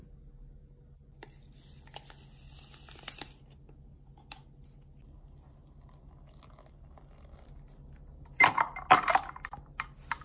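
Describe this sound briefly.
A coffee drink being made in a glass tumbler.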